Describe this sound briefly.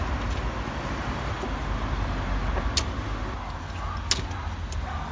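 Electrical tape being unrolled and wrapped by hand around car wiring.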